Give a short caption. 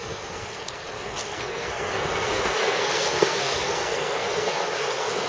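Sea water sloshing and small waves washing around a camera held at the surface, with wind buffeting the microphone.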